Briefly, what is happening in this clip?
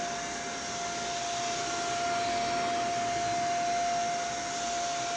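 Bagless upright vacuum cleaner running on carpet: a steady motor whine over the rush of suction.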